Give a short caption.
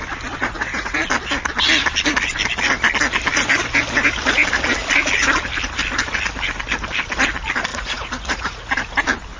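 A flock of ducks quacking without pause, many short calls overlapping one another.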